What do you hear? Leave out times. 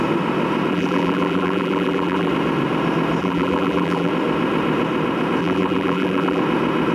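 Diesel engine sound of a 1:8 scale model truck running steadily at idle.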